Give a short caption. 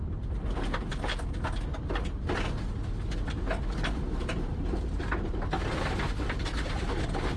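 Car engine under hard driving on a loose dirt course, heard from inside the cabin: a heavy rumble with the engine pitch rising and falling as the driver works the throttle, and many sharp clicks of stones and dirt striking the underbody.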